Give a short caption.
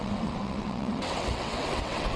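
Hurricane-force wind and rain blasting the microphone.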